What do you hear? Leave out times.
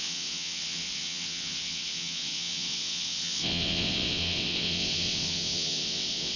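Chorus of insects in summer woods.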